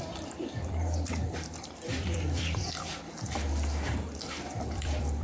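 Chewing of fish and rice: mouth clicks and smacks over a low thud that comes back about once a second.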